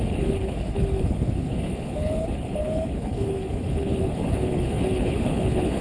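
Wind rushing over the microphone of a paraglider in flight, with a variometer beeping steadily, a little under two short beeps a second, which signals a climb. About two seconds in, two higher, slightly rising beeps sound, then the lower beeping resumes.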